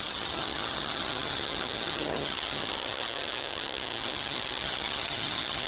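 Wind buffeting the microphone over choppy open sea with waves breaking, and a steady low rumble underneath. A gust swells about two seconds in.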